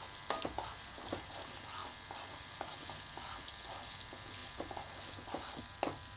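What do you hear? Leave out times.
Ground veld grape (pirandai) paste going into hot tempering oil in a kadai.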